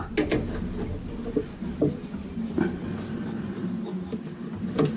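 A few light clicks and scrapes, spaced a second or so apart, from a socket on a stubby extension being worked blind onto a 10 mm thermostat-housing bolt.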